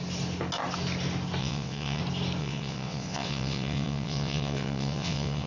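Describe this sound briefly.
A steel ladle clinking lightly a few times against a steel cooking pan and a plastic bowl while serving thick vermicelli milk pudding, over a low steady hum.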